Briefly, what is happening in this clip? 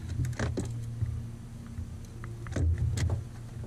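A few sharp knocks and clicks of gear being handled in a small fishing boat while a blue catfish is unhooked.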